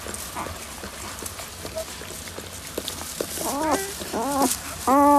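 Newborn puppies crying: short, high, whining squeals that rise and fall, starting past the middle and growing louder near the end, over faint rustling in straw.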